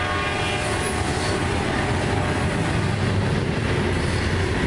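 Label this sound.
freight train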